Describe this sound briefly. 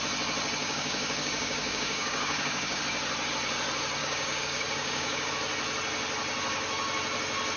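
Large sawmill band saw and its drive machinery running with a steady, unchanging drone of several steady tones.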